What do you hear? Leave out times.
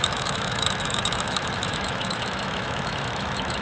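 Shimano Baitrunner spinning reel ticking fast and steadily as a hooked catfish strips line off the spool on a long run.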